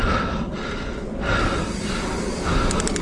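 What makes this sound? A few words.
breathing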